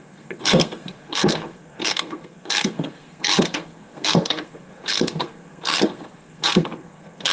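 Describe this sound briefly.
Hand socket ratchet turning a bolt under the front of an ATV.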